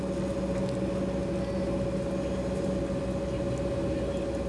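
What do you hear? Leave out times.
Cabin noise inside an Embraer 190 taxiing on its two GE CF34-10E turbofans: a steady high whine over a dense low rumble.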